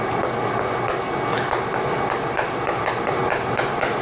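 Chalk striking and writing on a chalkboard as characters are written by hand: a string of short, sharp taps, about three a second, coming closer together in the second half.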